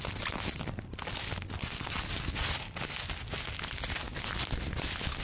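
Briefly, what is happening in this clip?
Scissors snipping through a black bubble-wrap mailer bound in clear packing tape, with the plastic crinkling and crackling in quick, irregular bursts as hands pull the wrap open.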